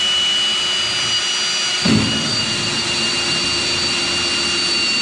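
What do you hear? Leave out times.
Kobalt cordless drill spinning a 1-3/8 inch hole saw through a kayak's plastic hull: a steady high motor whine.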